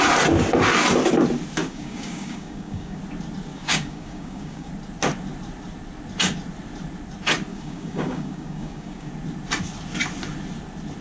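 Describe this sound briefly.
Plastic spreader scraping Bondo body filler.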